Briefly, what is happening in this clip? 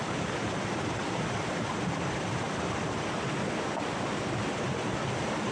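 Small forest stream running steadily over rocks.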